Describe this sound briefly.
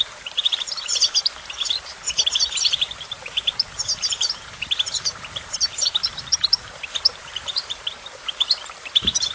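European goldfinch singing: a fast twitter of short high notes, phrase after phrase with only brief pauses.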